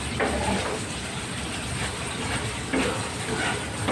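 Coconut milk being cooked down in a frying pan over a gas burner to make latik: a steady hiss of the heating liquid, with a spatula knocking and scraping against the pan three times.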